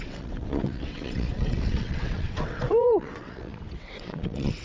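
Wind rumbling on the microphone over open water, with a man's breathy "whew" about three seconds in.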